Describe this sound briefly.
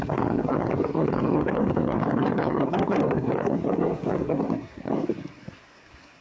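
Wind buffeting the phone's microphone in gusts.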